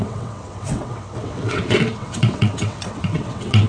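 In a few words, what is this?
plastic toy pieces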